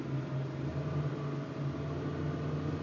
Sound effects > Vehicles
zodiac engine 2*300cv
300cv, boat, motor, water, zodiac